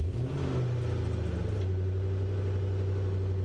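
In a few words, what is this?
car exhaust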